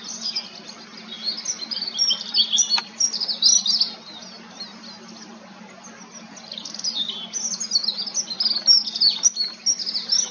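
Dunnock singing: two long, fast, high-pitched warbling phrases separated by a pause of a couple of seconds, over a faint steady low hum.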